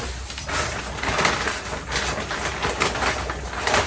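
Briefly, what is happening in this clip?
Soil being added by hand to a hollowed-out pumpkin planter.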